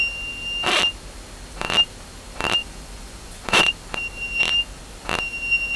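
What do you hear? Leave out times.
Playback of a recorded sound made of irregular sharp clicks and transients, many joined by a short high-pitched squeak.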